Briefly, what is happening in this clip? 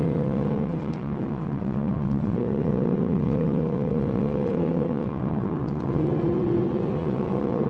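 Supercharged 2019 Ford Mustang GT's 5.0-litre V8, heard from inside the cabin, accelerating through the gears from first to fourth: the engine note climbs in pitch and drops back at each upshift.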